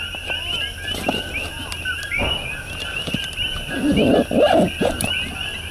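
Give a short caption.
A chorus of coqui frogs chirping steadily and densely.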